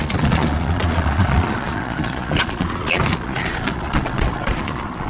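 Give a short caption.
Canada goose and dog scuffling in an aluminum jon boat: scattered knocks and thumps on the metal hull, and wings flapping.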